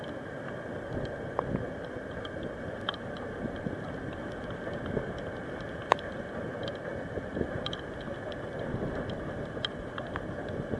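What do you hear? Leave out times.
Steady rumble of a container freight train that has just passed, fading slowly as it moves away. Sharp, irregular ticks sound throughout.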